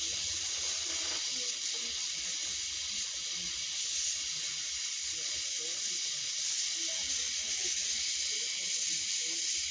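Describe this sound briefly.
LPG-oxygen welding torch flame hissing steadily as it melts copper in a brick mould.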